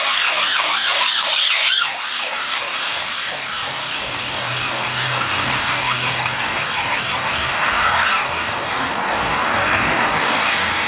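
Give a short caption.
UK police car siren on a fast yelp.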